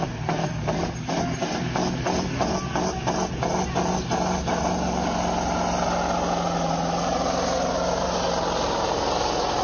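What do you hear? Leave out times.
A pulling truck's diesel engine runs at full throttle as it hauls a weight-transfer sled.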